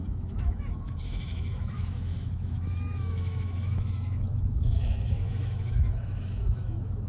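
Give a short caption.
Sheep and goats bleating again and again in the background, short wavering calls scattered through the whole stretch, over a steady low drone.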